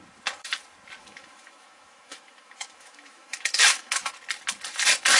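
A few light clicks and scrapes of a table knife on butter and bread, then, from about three and a half seconds in, loud crackly crinkling and tearing of plastic food packaging being opened.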